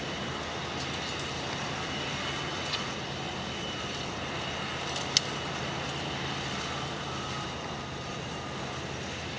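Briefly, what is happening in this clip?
New Holland T7.270 tractor's six-cylinder diesel engine running steadily under load as it pulls a five-furrow reversible plough through the soil.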